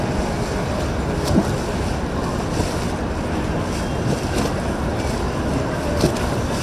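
Boat engines running on the water in a steady rumble with wind on the microphone. A few sharp knocks stand out, the loudest right at the start and about a second and a half later.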